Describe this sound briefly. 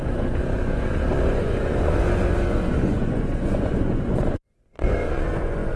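Honda ADV 160 scooter's single-cylinder engine running under way, its pitch rising and falling with the throttle.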